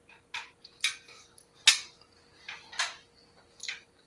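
Someone chewing food close to the microphone: five short crackly mouth sounds, about one a second.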